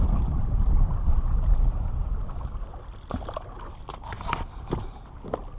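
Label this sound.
wind and water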